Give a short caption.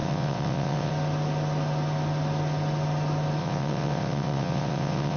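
Steady electrical hum over a background hiss: one constant low drone with a few fainter higher tones, unchanging throughout.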